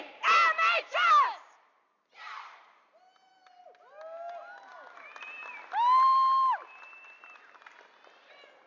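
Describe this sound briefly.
Cheerleading squad shouting a rhythmic cheer in unison, ending in a few very loud shouts. After a brief lull come several high-pitched held yells, one loud and long.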